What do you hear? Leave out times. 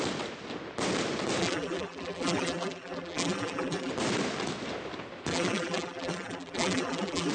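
Aerial fireworks bursting in a rapid, unbroken barrage.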